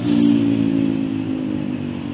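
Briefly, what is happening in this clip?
A vehicle passing close by.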